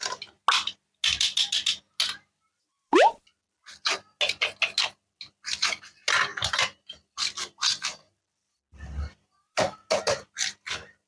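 Plastic toy fruit pieces being handled, knocked together and pulled apart by hand: a run of irregular clicks, taps and short rasps, with one brief rising squeak about three seconds in.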